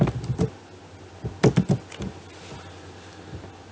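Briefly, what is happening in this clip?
Computer keyboard keystrokes.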